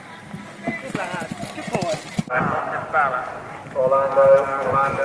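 A horse's hoofbeats, a run of repeated knocks on the ground as the horse travels, heard under a commentator's voice.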